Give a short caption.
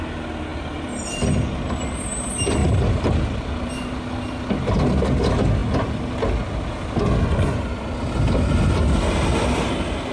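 Mack LR front-loader garbage truck at work: the diesel engine surges again and again with clanks and knocks as its Curotto Can arm picks up and empties a cart.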